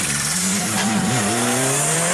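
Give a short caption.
Rally car engines at full throttle, the pitch climbing and dropping back with each quick gear change.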